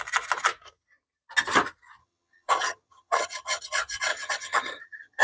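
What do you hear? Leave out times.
A pointed hand tool scraping caked grime off a BMW E30 motor mount heat shield, in short runs of quick strokes with brief pauses between them.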